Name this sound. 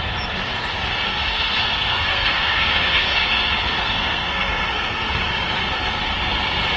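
steam locomotive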